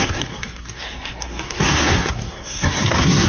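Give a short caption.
Rummaging through trash: cardboard boxes and plastic garbage bags rustling, crinkling and scraping as they are shoved aside, with handling noise on the phone.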